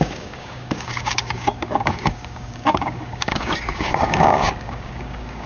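Scattered light knocks and clicks of pine boards and wooden spacers being handled and set in place on the shelf frame, with a brief rustle about four seconds in.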